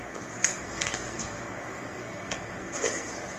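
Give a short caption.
Slime being squeezed and stretched by hand, giving scattered small clicks and crackling pops.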